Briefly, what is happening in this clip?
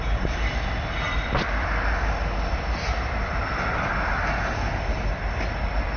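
Norfolk Southern freight train rolling past with a steady low rumble of diesel locomotives and cars on the rails.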